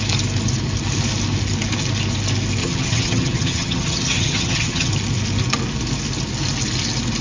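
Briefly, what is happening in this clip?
Flour-coated chicken drumsticks (karaage) shallow-frying in hot oil in a frying pan: a steady bubbling sizzle, with a few faint clicks and pops as metal tongs turn the pieces.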